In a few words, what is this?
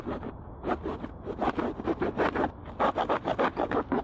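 hand saw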